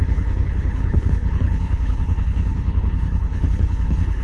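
Honda Africa Twin's parallel-twin engine running under way, a steady low throb with no change in revs.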